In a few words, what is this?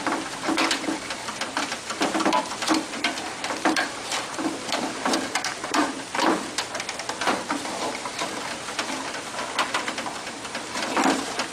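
electrical wires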